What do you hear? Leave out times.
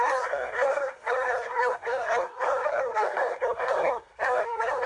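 A pack of coonhounds, black and tan pups together with older Walker hounds, barking treed at a tree in a dense, overlapping chorus of rapid barks with some howling. This is treeing: the dogs are announcing a raccoon up the tree.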